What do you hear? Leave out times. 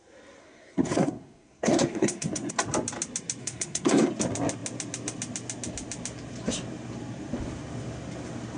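Scattered knocks and clatter of kitchen things being handled.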